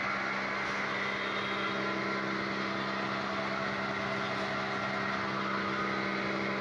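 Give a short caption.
Plastic crusher driven by an electric motor through V-belts, running steadily with a constant hum and whir.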